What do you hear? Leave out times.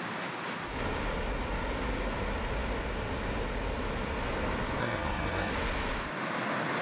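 Cumbre Vieja volcano erupting: a steady, continuous rushing noise from the vent, changing abruptly at cuts between takes.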